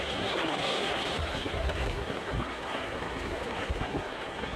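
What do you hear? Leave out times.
Shallow ocean surf washing and splashing around a dog paddling through the waves, with wind rumbling on the microphone.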